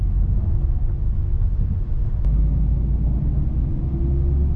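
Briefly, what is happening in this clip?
Bus engine and drivetrain rumbling, heard from inside the cabin.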